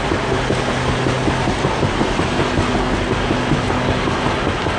World Games Blvd. - Hand luggage
Hand luggage, Street at night, Sony ECM-MS907, Sony Hi-MD MZ-RH1